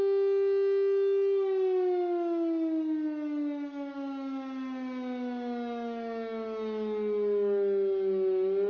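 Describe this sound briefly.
Federal Signal STL-10 three-phase, single-tone chopper siren sounding an attack signal in a weekly test.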